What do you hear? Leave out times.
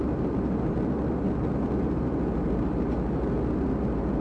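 Steady low rumble of a moving vehicle, unchanging in level and pitch.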